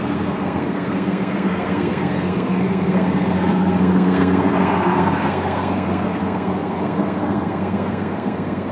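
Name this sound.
engine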